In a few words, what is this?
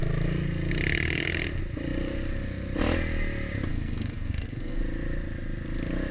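ATV engine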